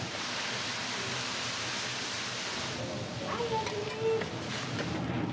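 Yakisoba noodles hissing and sizzling on a hot iron griddle as water poured on them turns to steam, loudest in the first half. Then metal spatulas scrape and clack on the griddle plate as the noodles are lifted.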